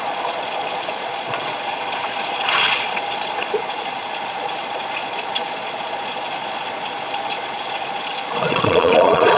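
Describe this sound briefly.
A scuba diver breathing through a regulator underwater.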